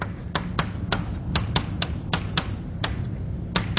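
Chalk writing on a blackboard: a quick, irregular series of about a dozen sharp taps and clicks as the chalk strikes the board, with a brief pause just after three seconds in.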